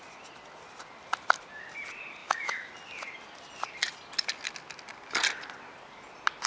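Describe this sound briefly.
A small screwdriver works the screw on the plastic battery cover of a Motorized Shane toy engine, making scattered sharp clicks and short scrapes.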